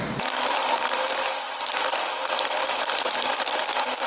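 Typing on a computer keyboard: a quick, irregular run of quiet key clicks as a sentence is typed.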